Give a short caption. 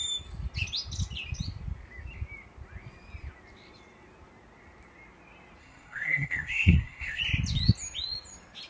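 A songbird singing in the pre-dawn dark.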